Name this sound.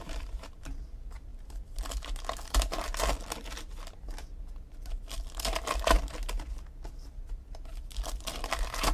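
card pack wrapper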